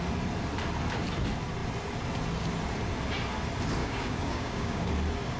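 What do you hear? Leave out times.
Steady traffic and street-market background rumble, with a few short knocks and scrapes from a large knife cutting a pineapple.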